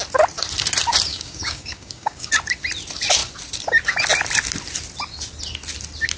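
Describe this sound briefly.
Natal spurfowl pecking at birdseed on a wooden stump feeder: a quiet, irregular scatter of quick taps and scratches.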